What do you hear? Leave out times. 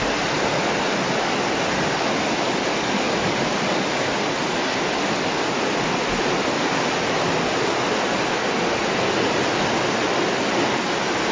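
Steady rushing of a swollen, fast-flowing glacial mountain river full of white water.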